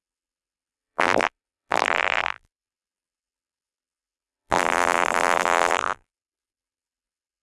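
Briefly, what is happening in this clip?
Fart sounds edited together as a string of separate bursts with dead silence between them.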